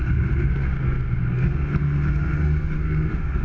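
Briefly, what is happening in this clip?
1995 Polaris Indy 500 snowmobile's two-stroke twin engine running under way, its pitch rising and falling a little with the throttle.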